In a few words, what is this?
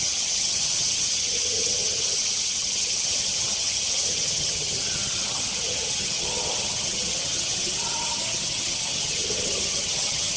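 hiss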